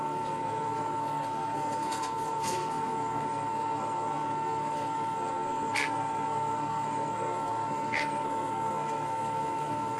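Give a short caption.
Steady mechanical hum with a constant mid-pitched tone over a low hiss, broken by a handful of faint short clicks.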